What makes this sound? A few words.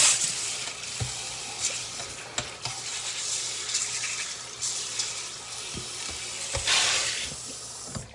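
water tap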